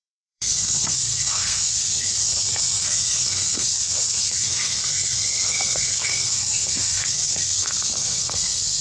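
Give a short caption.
Steady high-pitched insect chorus, with faint scattered rustles and clicks of a baby macaque's feet in dry leaf litter.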